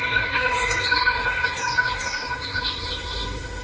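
Birds chirping: a run of short, quick, downward-sweeping calls, repeated several times. Under them a steady high-pitched tone slowly fades away.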